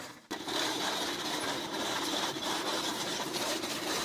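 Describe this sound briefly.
Excavator-mounted MH100 hydraulic chain trencher digging a trench, its cutting chain grinding through the ground over the steady running of the excavator's engine and hydraulics.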